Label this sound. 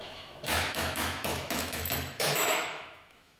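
glass tapping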